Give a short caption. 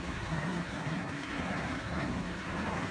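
New Holland 940 conventional small square baler running, driven from a tractor's power take-off, with a steady engine drone under a rhythmic mechanical clatter from the baler's mechanism.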